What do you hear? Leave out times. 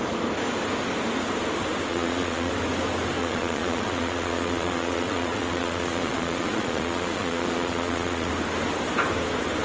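Steady background hiss with a low hum, like a fan or air conditioner running in a small room.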